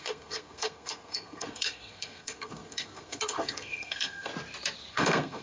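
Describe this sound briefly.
Scattered sharp metallic clicks and clinks of a ratchet and spanner undoing the nuts on a starter motor's wire terminals.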